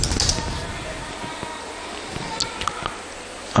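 A few scattered keystrokes on a computer keyboard, faint over a steady hiss.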